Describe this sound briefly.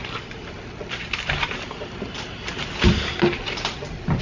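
Hawaiian rolls being handled out of their cardboard tray and plastic bag: scattered light rustles and clicks.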